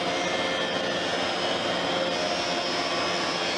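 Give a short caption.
Eureka AirSpeed All Floors upright vacuum cleaner running steadily as it is pushed over a tile floor, picking up spilled grinds.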